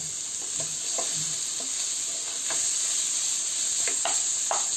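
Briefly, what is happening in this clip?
Wooden spatula stirring and scraping a frying onion-and-spice paste around a non-stick frying pan, over a steady sizzle of hot oil. The scrapes come irregularly.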